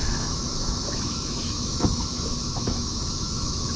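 Open-air boat ambience: a low rumble of wind on the microphone under a steady high insect buzz, with a few faint clicks about halfway through.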